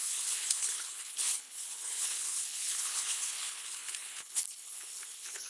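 Pink glitter slime being pressed and kneaded by hand: a soft hiss of fine crackles with a few small clicks.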